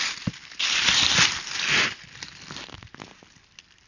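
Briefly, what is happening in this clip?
Dry fallen beech leaves crunching and rustling as they are disturbed, in irregular bursts with short quiet pauses between.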